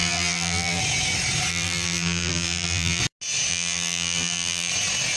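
Handheld angle grinder with an abrasive disc grinding the metal flange face of a tractor housing, running at a loud, steady pitch. The sound breaks off for an instant a little under three and a half seconds in, then carries on.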